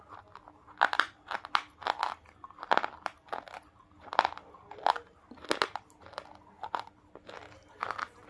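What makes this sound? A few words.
chewing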